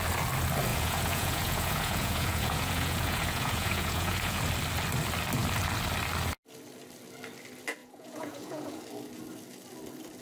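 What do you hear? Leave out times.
Batter-coated chicken wings deep-frying in hot oil, a dense steady sizzle.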